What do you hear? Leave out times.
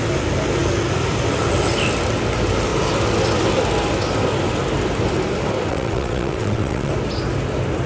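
Steady low rumble of distant road traffic, with a few faint short chirps now and then.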